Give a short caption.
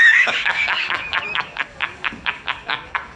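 A man's loud, high-pitched laugh from a film soundtrack.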